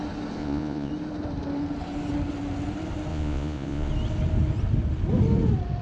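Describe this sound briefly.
Brushless electric motor of a Mystic 138 RC speed boat whining steadily as the boat runs flat out across the water.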